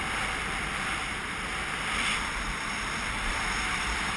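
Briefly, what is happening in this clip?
Steady rushing hiss of alpine skis sliding over packed snow, mixed with wind buffeting the action camera's microphone during a downhill run.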